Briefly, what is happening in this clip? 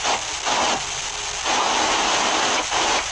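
Live video-call audio breaking up: a steady hiss of static, cut by short irregular dropouts, with no clear speech coming through.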